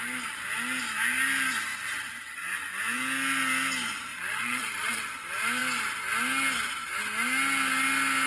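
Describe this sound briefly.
2022 Ski-Doo Freeride 850 Turbo snowmobile's two-stroke engine revving up and falling back over and over as the throttle is worked through deep powder, over a steady rush of track and snow noise.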